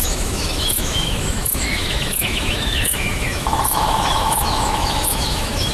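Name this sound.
birds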